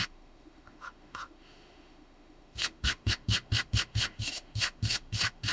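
Stiff wire brush scrubbing the cut edges of a fabric flower on a cutting mat to fray them. A few quick strokes, a pause of about two and a half seconds, then steady back-and-forth strokes about four a second from about two and a half seconds in.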